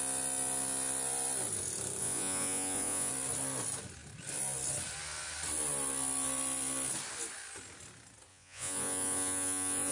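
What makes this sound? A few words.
jackhammer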